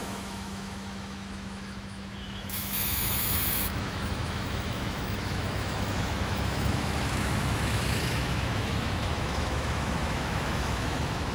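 Street traffic ambience: a steady low rumble of vehicles with a constant low hum. A short, sharp hiss sounds about two and a half seconds in, after which the rumble grows louder.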